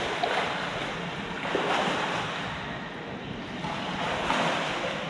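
Pool water sloshing and lapping close to the microphone at the water's surface, swelling and easing every couple of seconds as a swimmer's strokes stir the water.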